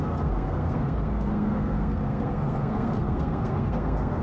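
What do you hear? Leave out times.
Corvette's V8 engine droning steadily while cruising, heard from inside the cabin with road rumble under it; the pitch shifts a little a few times as the speed changes.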